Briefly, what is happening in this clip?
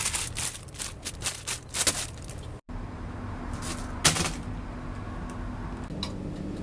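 Bread being handled and cut on a wooden cutting board.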